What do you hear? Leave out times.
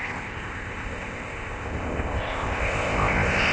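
Road traffic noise.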